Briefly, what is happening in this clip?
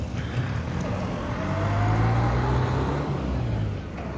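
Street traffic.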